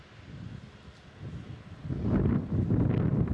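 Wind buffeting the camera microphone as an irregular low rumble. It is faint at first, then grows loud and gusty a little after one and a half seconds in.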